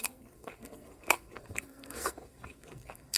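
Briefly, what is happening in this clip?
Close-miked eating sounds of a person chewing a mouthful of fish curry and rice: wet chewing with many short, sharp crunchy clicks.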